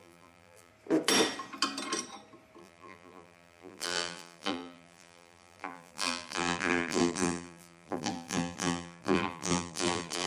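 Hammer blows on a steel punch, metal on metal, driving the cut-off stud remnant of a sway bar end link out of the suspension arm. A few single strikes come first, then from about two-thirds of the way in a quick run of about three blows a second.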